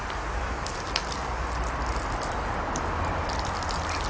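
Steady outdoor background noise with a low rumble and a few faint, short ticks, one about a second in and several more near the end.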